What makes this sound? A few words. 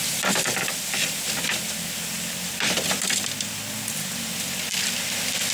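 bamboo poles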